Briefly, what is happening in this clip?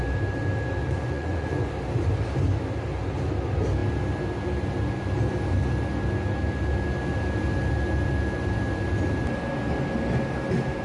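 Steady running rumble of a moving Vistadome passenger coach heard from inside, its wheels rolling along the track, with a thin, steady high tone over it.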